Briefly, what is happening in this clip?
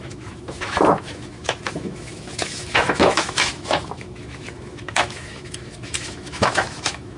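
Pages of a softcover coloring book being turned by hand.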